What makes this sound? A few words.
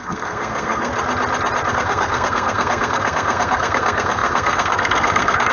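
generator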